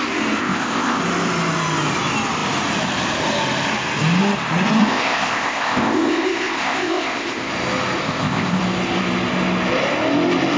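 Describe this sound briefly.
BMW 4.0-litre V8 in a Mazda RX-8 revving hard through the gears, its pitch rising and falling again and again as it accelerates, shifts and lifts off.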